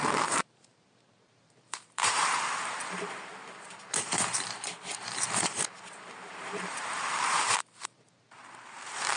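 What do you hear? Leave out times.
Small plastic beads and rings clattering and rattling over a laminate floor, played in reverse.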